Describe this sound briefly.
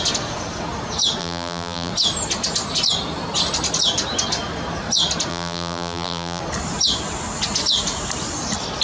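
Eurasian tree sparrow chirping.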